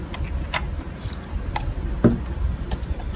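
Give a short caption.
Scattered small plastic clicks and taps as a wiring-harness connector is handled and pushed into the back of a car head unit.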